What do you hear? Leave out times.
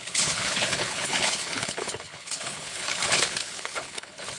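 Leaves, branches and bamboo rustling and crackling as a person climbs through dense undergrowth.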